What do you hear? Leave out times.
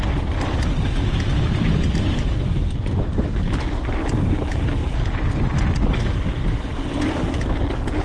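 Wind rushing over the GoPro's microphone and a Specialized Stumpjumper mountain bike's tyres rolling fast over a dirt trail. Frequent small knocks and rattles come from the bike over bumps.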